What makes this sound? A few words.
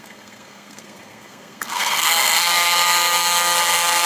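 electric motor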